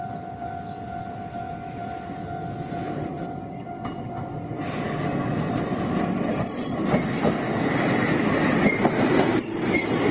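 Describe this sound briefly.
Wakayama Electric Railway 2270-series electric train running past close by.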